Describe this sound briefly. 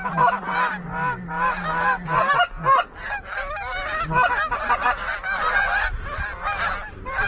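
A flock of Canada geese honking, many birds calling over one another in a constant chatter of short honks.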